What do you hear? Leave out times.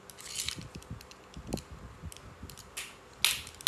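Freehub ratchet of a 1992 White Industries Tracker rear cassette hub clicking as it is turned.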